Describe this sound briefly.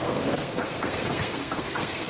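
Small vertical single-cylinder stationary engines running together, a steady mechanical clatter of rapid clicks with steam hiss.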